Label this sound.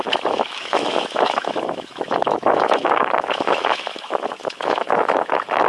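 water splashing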